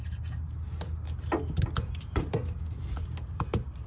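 Plastic oxygen-sensor wiring connector handled and pushed together by hand: rubbing and several small, sharp plastic clicks and taps, clustered from about one and a half seconds in to near the end, over a steady low background hum.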